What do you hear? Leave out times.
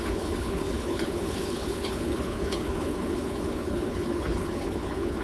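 Flour-thickened stir-fry sauce bubbling in a stainless skillet on a gas burner as a wooden spoon stirs and scrapes through chicken and peanuts, with a few sharp taps of the spoon against the pan.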